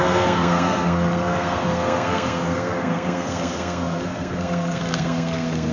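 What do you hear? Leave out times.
Mini jet boat powered by a Kawasaki 550 jet ski's two-stroke engine, running at high revs and growing louder as it passes close, with the hiss of its spray.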